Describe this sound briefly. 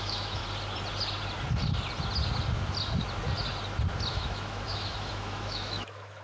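Rapid high chirping of birds over a steady outdoor background, with a few low gusts of wind buffeting the microphone.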